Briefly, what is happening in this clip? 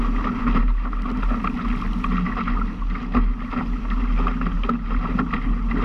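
Water rushing and splashing against the hull of a Laser sailing dinghy driven hard in strong wind, mixed with steady wind noise on the microphone.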